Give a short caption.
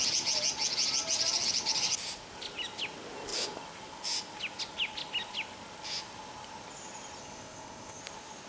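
Wild birds calling.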